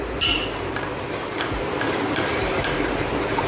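A hand stirring a thin yogurt batter in an enamel pot, with a sharp clink under half a second in and light scattered knocks against the pot.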